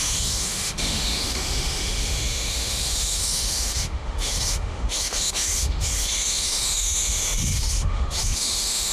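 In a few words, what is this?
spray can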